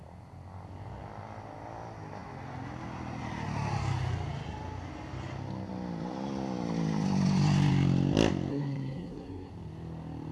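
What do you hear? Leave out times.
Several quad bikes racing round an oval track, their engines swelling and fading with pitch sweeping up and down as each one passes close by, again and again.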